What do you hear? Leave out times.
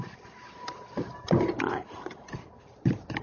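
A spoon stirring and working a stiff, lumpy salt dough of flour, salt and water in a bowl, giving irregular knocks and scrapes against the bowl.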